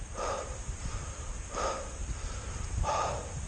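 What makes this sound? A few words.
breathing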